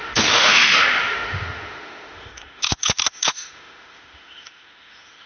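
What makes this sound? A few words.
rifle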